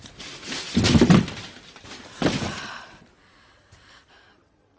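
A person breathing heavily, with two loud, rough breaths about a second and a half apart, then quiet.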